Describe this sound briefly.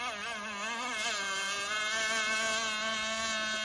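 Enforcer Stingray RC hydroplane's motor whining at speed. Its pitch wavers quickly during the turn.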